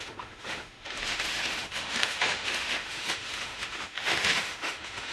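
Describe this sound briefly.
Plastic wrap rustling and crinkling as the white metal frame pieces of an IKEA Algot unit are unwrapped and handled.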